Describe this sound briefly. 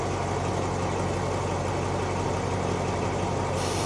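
Alsthom diesel-electric locomotive idling steadily at a standstill, a constant low engine drone.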